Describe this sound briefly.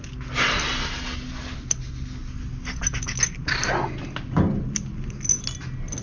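Metal cylinder head bolts clinking and jingling as they are gathered up from a steel workbench and handled, with scattered light metal taps and rustles. A steady low hum runs underneath.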